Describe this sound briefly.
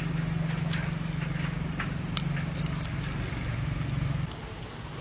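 Close-up mouth noises of eating bone-in quail with the hands: chewing and lip-smacking with scattered sharp, wet clicks.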